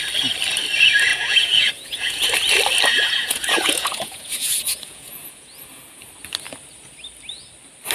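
Rustling and handling noise close to the microphone over a steady high-pitched outdoor chorus that fades out about halfway through, then one sudden loud thump near the end.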